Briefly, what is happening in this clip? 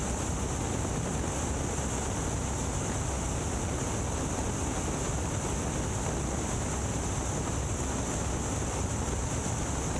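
Boeing Stearman biplane's radial engine and the airflow over its open cockpit in flight, a steady noise with wind on the microphone that does not change.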